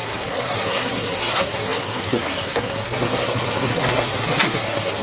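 Strong wind and sea noise aboard a small sailboat in a gale, with wind buffeting the microphone. A steady tone runs underneath, and scattered short knocks sound through it.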